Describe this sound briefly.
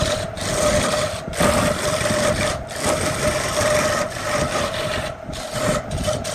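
A hand-held gouge cutting a large wood blank spinning on a wood lathe: a continuous shaving, scraping noise with many short breaks, over the lathe's steady motor hum.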